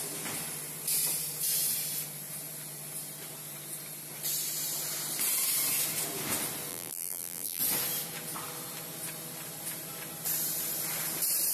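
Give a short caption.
Paper core (tube) making machine running.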